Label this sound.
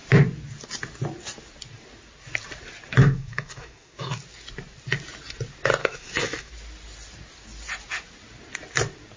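slime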